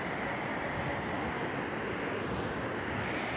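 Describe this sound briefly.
Swat River in flood, a wide torrent of muddy water rushing past a concrete embankment: a steady, unbroken rushing noise.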